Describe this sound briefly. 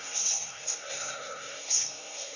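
Two-stroke backpack brush cutter running under load as it cuts thick grass. The engine pitch rises and dips with the load, broken by frequent brief loud bursts of noise.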